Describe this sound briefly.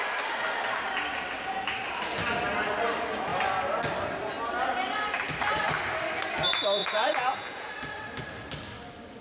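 Volleyball rally echoing in a gymnasium: the ball is struck and hits the floor several times, over players and spectators shouting and cheering.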